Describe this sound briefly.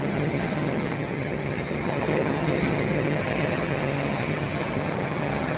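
Sea surf washing in steadily, with wind buffeting the microphone.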